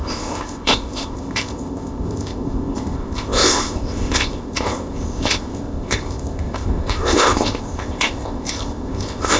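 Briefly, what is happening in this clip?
A person chewing and eating chicken, pulling the meat off the bone by hand, heard as irregular short clicks and smacks of mouth and fingers.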